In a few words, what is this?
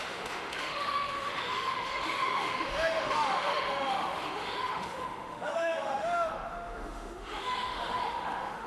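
timing signal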